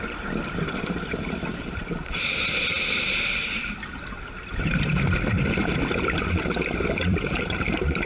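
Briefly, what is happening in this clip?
Scuba diver breathing through a regulator underwater.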